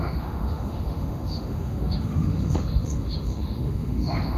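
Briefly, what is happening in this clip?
Wild birds chirping and calling: many short, high chirps scattered throughout, over a steady low outdoor rumble.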